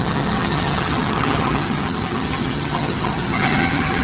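Automatic cushion tufting machine running in a noisy factory, a dense, rapid, steady clatter. A few steady tones join about three and a half seconds in.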